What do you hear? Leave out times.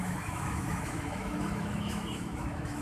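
Dense city road traffic: the engines of motorcycles, cars and a coach idling and creeping forward, making a continuous low rumble.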